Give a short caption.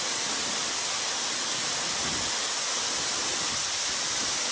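Steady, even rush of a waterfall: water coming down with great force into a pool below.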